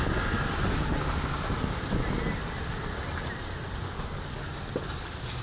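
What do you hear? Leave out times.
Off-road vehicle crawling over snow and fallen pine branches.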